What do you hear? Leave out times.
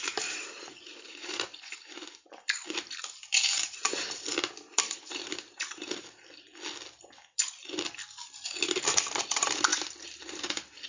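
Ice with pomegranate seeds frozen into it being bitten and chewed: a dense, irregular run of crisp cracks and crunches.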